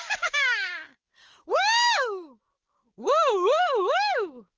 AS069238 yeah
voice of user AS069238